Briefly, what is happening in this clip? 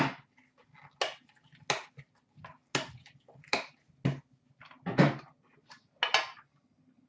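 A cardboard box of trading cards being opened and the cards handled, a run of short scrapes, rustles and clicks.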